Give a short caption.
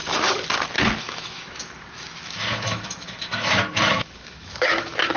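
Knocks, scrapes and rattles as a red plastic jerry can of kerosene and a kerosene heater's metal fuel tank are handled and the tank is refilled.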